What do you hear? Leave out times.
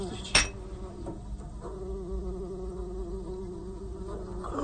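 A fly buzzing steadily with a slightly wavering pitch.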